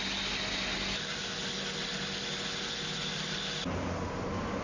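Horizontal band saw cutting through steel bar: a steady hiss with a thin high whine. About four seconds in it gives way abruptly to a duller, lower rumble.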